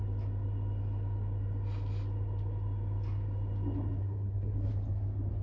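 Interior running noise of an intercity passenger train carriage: a steady low hum and rumble with faint clicks, and a brief knock near the end.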